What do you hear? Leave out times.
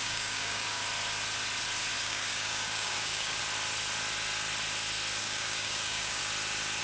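Makita brushless 1/2-inch cordless impact wrench hammering without a break as it drives a long screw into a log, the screw going down very slow in the dense wood.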